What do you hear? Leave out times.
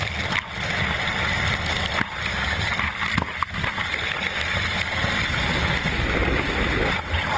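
Water rushing past a bow-mounted underwater camera on a moving sailing yacht: a steady, loud hiss.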